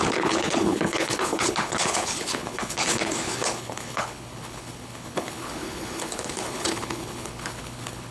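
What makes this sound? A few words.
paper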